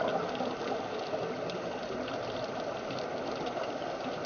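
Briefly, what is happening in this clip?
Scuba regulator heard underwater.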